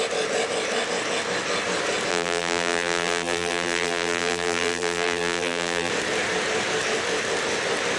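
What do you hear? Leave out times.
O-gauge three-rail model freight train rolling past on the track: a steady rumble and clatter of its wheels on the rails, with a slight rhythmic pulse.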